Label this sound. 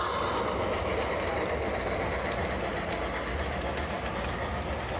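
model train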